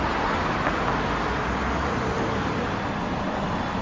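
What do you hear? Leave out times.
Steady road traffic noise: a continuous hiss of passing cars with no distinct events.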